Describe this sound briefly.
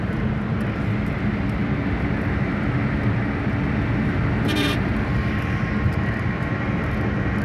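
Steady road and engine rumble inside a moving car's cabin, with one short click late on.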